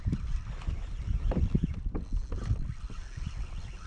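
Wind rumbling on the microphone, with a few dull knocks scattered through it, most of them about one and a half to two seconds in.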